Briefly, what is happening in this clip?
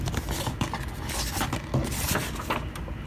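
A paper Blu-ray cover insert sliding and crinkling as it is pulled from its plastic case and turned over, with scattered light clicks and scrapes from the case.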